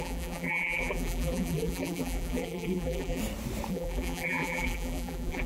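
A pen moving quietly across paper in short strokes, with a couple of sharp light clicks about a second in.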